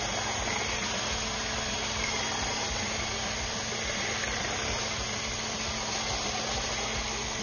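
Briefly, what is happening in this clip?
Electric pressure washer running steadily, with the hiss of its foam cannon spraying soapy foam and water.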